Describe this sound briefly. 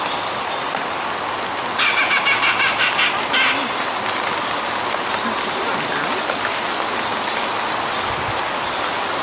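A bird calling over quiet outdoor background.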